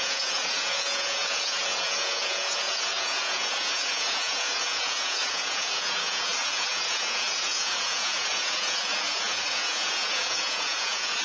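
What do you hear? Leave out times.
Steady, even hiss from a Nest security camera's microphone, with no distinct events over it.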